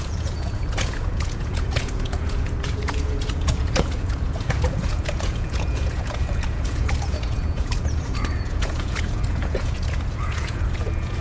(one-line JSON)
{"title": "Berlin, Plänterwald, Spree - Spreepark soundscape, powerplant, ferris wheel", "date": "2014-02-08 12:15:00", "description": "Saturday noon, the ice has gone quickly after a few mild days; waves of the Spree, always the sounds from the power station, after a minute the ferris wheel at the nearby abandonded funfair starts squeaking\n(SD702, DPA4060)", "latitude": "52.49", "longitude": "13.49", "altitude": "23", "timezone": "Europe/Berlin"}